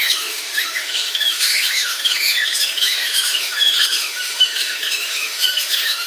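Fast-forwarded conversation between two women: their voices sped up into high, quick, chipmunk-like squeaks and chatter.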